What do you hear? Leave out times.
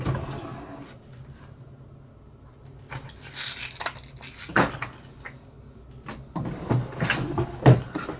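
Small metal parts and hand tools being handled.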